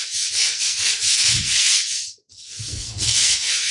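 Stiff-bristled scrub brush on a pole scrubbing a ceramic tile and grout floor in repeated back-and-forth strokes, pausing briefly about halfway through.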